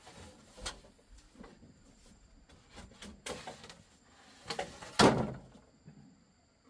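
A series of scattered knocks and clatters, like things being handled or a door moving, the loudest a heavier knock about five seconds in.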